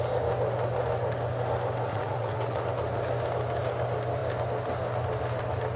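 HO-scale model passenger train running on layout track: a steady rolling noise from the cars' wheels on the rails, with faint scattered clicks over a steady low hum.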